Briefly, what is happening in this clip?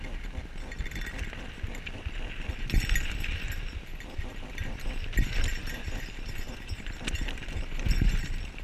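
Mountain bike riding fast down a dirt trail, the bike and its handlebar camera mount rattling over the rough ground.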